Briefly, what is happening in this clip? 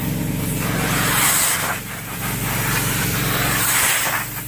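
A truck-mounted carpet cleaner's vacuum runs steadily through the hose, while a handheld upholstery tool sprays and extracts on the fabric in repeated strokes, its hiss swelling and fading with each pass.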